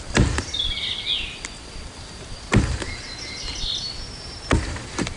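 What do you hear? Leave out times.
Fiskars X7 XS hatchet chopping into a small standing tree trunk.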